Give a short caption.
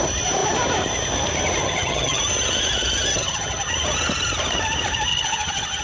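Electric motors and gear drives of Axial Bomber RR10 radio-controlled rock crawlers whining as they crawl up a steep dirt bank.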